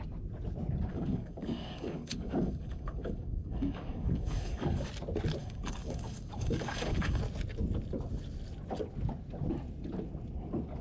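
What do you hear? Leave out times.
Water lapping and knocking against a small wooden boat's hull, with scattered knocks from gear being handled on deck.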